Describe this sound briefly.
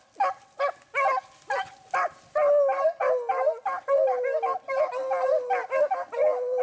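Beagles baying in rapid, overlapping barks and bawls, giving tongue as they trail a rabbit.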